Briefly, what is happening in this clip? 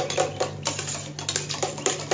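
Metal spoons clinking and scraping against stainless-steel bowls and a metal tray, many small irregular clinks, over a steady low hum.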